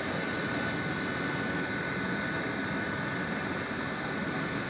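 Eurocopter EC135 twin-turbine helicopter running on the ground with its rotors turning: a steady turbine and rotor noise with a thin, high, unchanging whine.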